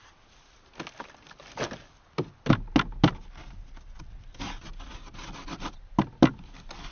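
Sharp knocks on the stiff, dried hide of a cow carcass: three quick ones about two and a half seconds in, then two more near the end, over a low rumble.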